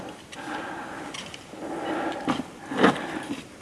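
A climber breathing hard during a steep rock scramble, with a few sharp knocks and scrapes of boots, hands or gear on rock, the loudest about three seconds in.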